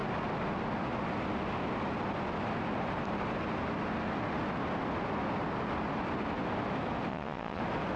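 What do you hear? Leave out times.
Steady, even drone of a Cessna T310R's two turbocharged six-cylinder engines and propellers in flight, heard inside the cabin.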